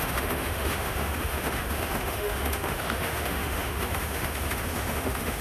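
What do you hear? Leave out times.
Steady rain during a thunderstorm, with scattered fine drop ticks over an even hiss and a constant low rumble underneath.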